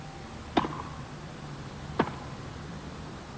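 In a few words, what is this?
tennis ball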